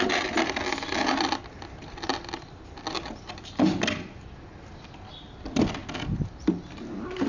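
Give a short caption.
A wooden play board rocking and scraping on brick paving under Airedale Terrier puppies, with paws scrabbling on the wood.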